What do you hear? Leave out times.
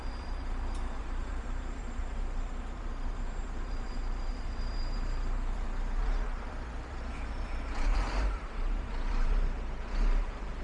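Road traffic on a wet city street: a steady low engine rumble over a hiss of tyres and rain.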